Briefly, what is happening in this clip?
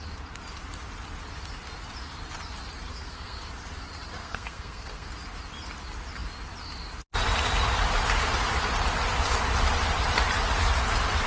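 Steady background hiss with a faint, wavering high chirring.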